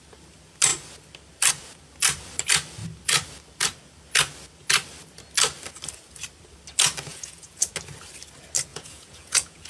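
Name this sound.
slime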